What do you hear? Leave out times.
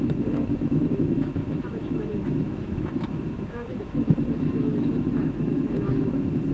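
Indistinct chatter of many people talking at once in a large hall, a steady murmur with no single voice standing out, and a few small clicks.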